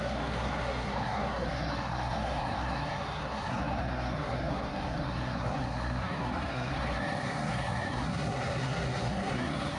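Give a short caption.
Hitachi EX120 long-arm excavator running steadily as it works.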